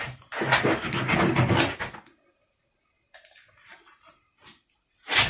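A heavy kitchen knife rasping along a sea bass's backbone as a fillet is cut free. There is a short stroke at the start, then a longer one lasting about a second and a half, a quiet spell, and another short stroke near the end.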